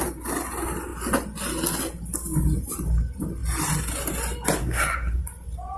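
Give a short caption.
A knife cutting and scraping through packing tape and cardboard on a shipping box: irregular scrapes, rasps and sharp clicks.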